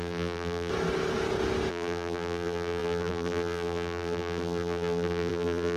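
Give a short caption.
A travel trailer's ventilation blower running steadily, with a constant hum over an even whooshing hiss.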